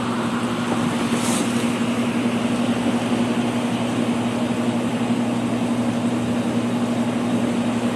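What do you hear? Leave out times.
Steady mechanical room hum from a household machine, with a low steady tone underneath.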